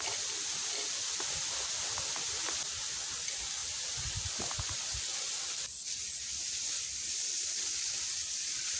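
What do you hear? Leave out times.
A machete chopping at an upright bamboo pole.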